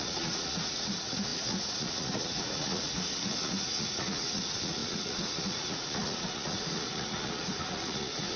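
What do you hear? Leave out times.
Steam-hauled train behind BR Standard class 4 tank 80002 running along the line, heard from an open carriage window: a steady noise of wheels on the rails with a clickety-clack over the rail joints.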